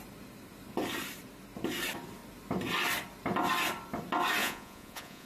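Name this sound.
cookware scraping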